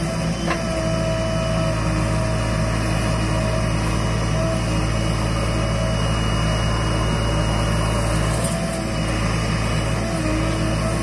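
JCB 3DX backhoe loader's diesel engine running steadily under hydraulic load while the backhoe arm digs soil and swings to dump it into a tipper truck.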